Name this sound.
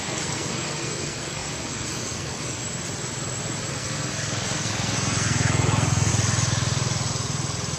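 vehicle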